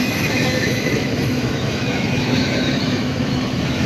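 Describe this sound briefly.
Double-stack intermodal container train rolling past at close range: a steady rumble and clatter of steel wheels on rail, with high-pitched wheel squeal that comes and goes.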